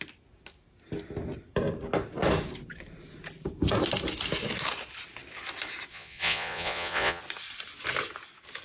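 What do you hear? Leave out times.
Scissors snipping through newspaper in many short cuts, with the sheet rustling and crinkling as it is turned and handled.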